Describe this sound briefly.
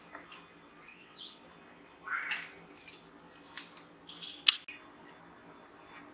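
Fluted pastry wheel cutter rolling through stiff dough on a wooden rolling board, giving scattered clicks and short squeaks.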